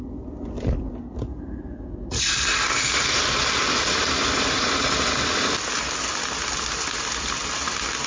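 Raw steak sizzling in a hot frying pan, the sizzle starting suddenly about two seconds in as the meat goes into the pan, with small crackles through it. A single knock comes about a second in, before the sizzle starts.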